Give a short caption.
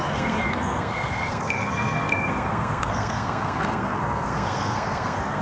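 Outdoor background noise with birds chirping and calling on and off.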